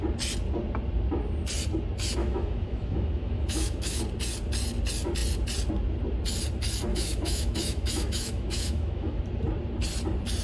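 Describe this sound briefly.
Aerosol can of cleaning oil sprayed in many short hissing bursts, soaking rusted shotgun action parts.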